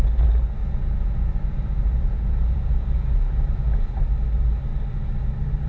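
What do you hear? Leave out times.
5.9L Cummins inline-six turbodiesel in a Dodge Ram 2500 running under way, heard from inside the cab as a steady low rumble.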